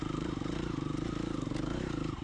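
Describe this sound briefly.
Dirt bike engine running at low trail speed, the revs rising and falling as the throttle is worked.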